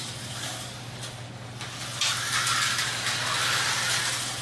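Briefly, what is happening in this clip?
Tyco HO slot cars racing.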